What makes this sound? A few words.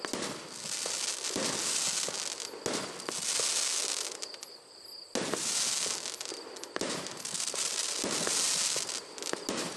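firework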